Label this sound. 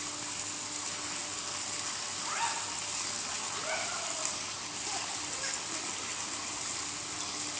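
pool water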